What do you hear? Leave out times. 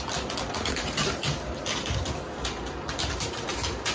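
Shiba Inu puppies' claws clicking and pattering irregularly on a hard wood-look floor as they scramble around and tug at a big plush toy, with soft thuds of the toy shifting.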